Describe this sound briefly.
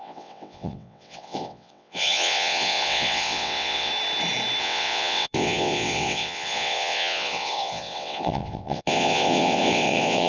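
Cordless angle grinder with a cut-off wheel cutting through steel rebar.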